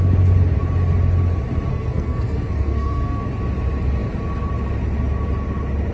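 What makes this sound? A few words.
truck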